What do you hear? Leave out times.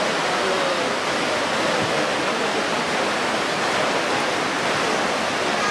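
River water rushing over shallow rocky rapids: a steady, loud rush of white water.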